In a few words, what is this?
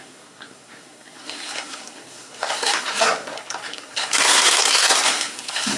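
plastic wrapper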